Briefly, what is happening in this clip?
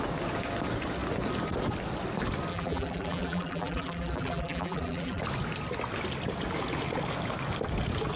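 Water trickling and splashing steadily into a backyard swimming pool, with many small irregular splashes.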